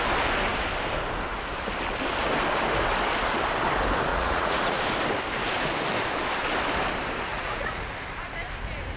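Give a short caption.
Small waves of the Gulf surf breaking and washing up a sandy shore.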